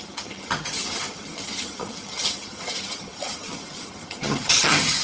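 Scattered light knocks and clicks of handling, with one louder knock just before the end.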